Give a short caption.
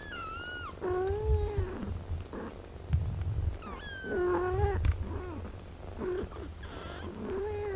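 A mother cat and her eight-day-old nursing kittens: a string of short mews that rise and fall, some high and thin, some lower, over a steady low purr.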